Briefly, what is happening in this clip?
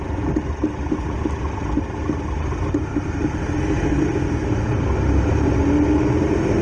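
Triumph Tiger Explorer XRx motorcycle's three-cylinder engine running as it rides at low speed, its pitch rising and falling with the throttle.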